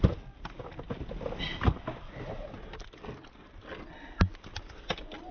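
Climbing gear knocking and scraping on rock during an alpine climb: irregular sharp knocks, a few louder ones spaced a second or more apart, over low rustling.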